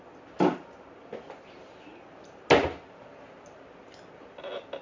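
Two loud knocks about two seconds apart, with smaller knocks between and a few faint ones near the end, as a person pulls up a chair and sits down at a table.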